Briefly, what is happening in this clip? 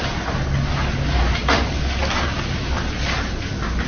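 Hands working shampoo lather into a wet dog's curly coat: soft wet squishing with a few short sharp clicks.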